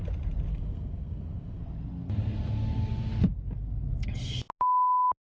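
Car engine and road rumble heard inside the cabin, low and steady, for about five seconds. Near the end a loud, steady single-pitched beep of about half a second, an edited-in censor bleep, cuts off sharply into silence.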